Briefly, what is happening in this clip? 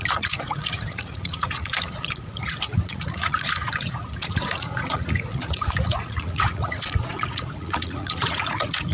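Sea water sloshing and splashing, with many short, sharp splashes and knocks scattered through it over an uneven low rumble.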